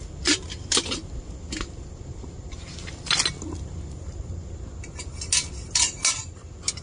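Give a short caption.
Metal canteen cup and its lid handled with gloved hands, the lid coming off the cup of boiled water: a scattering of short, sharp metallic clinks and clanks.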